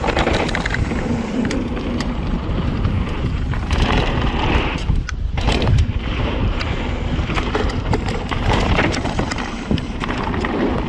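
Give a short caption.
Rocky Mountain Slayer full-suspension mountain bike riding fast down a rough trail: tyres rolling over rock and gravel, with steady clicking and knocking from the bike rattling over bumps, and wind on the GoPro microphone.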